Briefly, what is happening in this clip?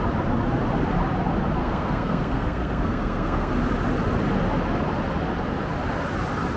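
Steady city street traffic noise: a continuous hum of vehicles with a low rumble underneath.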